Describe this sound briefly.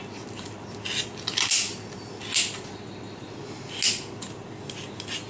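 Kitchen shears snipping along the backbone of a raw chicken.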